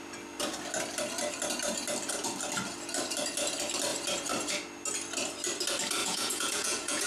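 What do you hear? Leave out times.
Stainless wire whisk beating a thin egg-and-milk batter in a glass bowl, its wires rapidly clicking against the glass.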